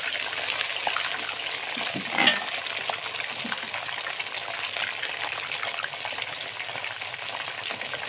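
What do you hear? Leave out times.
Catfish pieces frying in hot oil in a wok.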